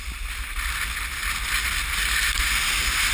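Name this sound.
wind noise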